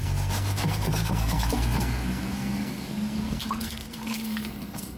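Kitchen knife sawing and scraping through fish fillets on a wooden board, a run of quick strokes that is busiest in the first two seconds.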